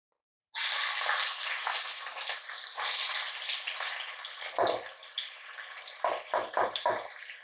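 Chopped onions hitting hot oil and ghee in an aluminium pressure cooker. They start sizzling suddenly about half a second in, loudest at first, then settle to a steady frying hiss. A few short knocks come near the middle and again near the end as more onions are added.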